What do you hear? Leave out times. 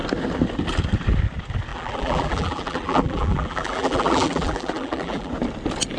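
Mountain bike riding down a rough, rocky trail: tyres rolling over stones and dirt, with rattles and knocks from the bike over the bumps.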